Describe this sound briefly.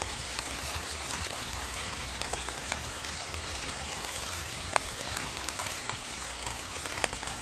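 Rain falling on leaf litter and dripping from trees: a steady hiss with scattered sharp taps of single drops.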